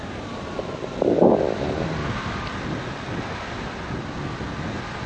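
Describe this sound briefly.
Airflow rushing over the microphone of a paraglider pilot in flight, steady throughout.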